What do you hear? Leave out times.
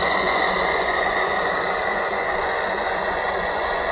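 Saito T2DR twin-cylinder model steam engine running steadily on steam from an Aster AMB IIC boiler, a continuous fast mechanical chatter.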